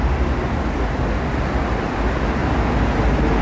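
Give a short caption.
Street traffic noise.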